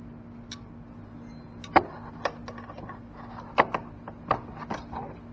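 Metal hand tools clicking and clinking against the valve rocker adjuster of a GY6 scooter engine as its lock nut is loosened: scattered sharp clicks, the loudest about two seconds in, over a steady low hum.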